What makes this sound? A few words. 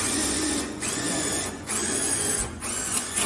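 cordless drill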